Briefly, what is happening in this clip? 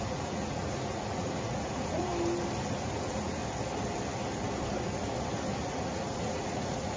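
Steady hiss of diced tomatoes, onion and garlic sizzling gently in oil in a stainless steel pan.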